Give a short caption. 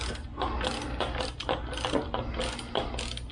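Ratchet wrench clicking in short, uneven runs as it is worked back and forth, loosening the pinch bolts of the upper fork clamps on a Suzuki DR650.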